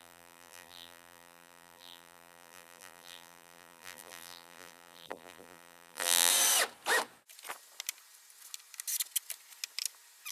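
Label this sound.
cordless drill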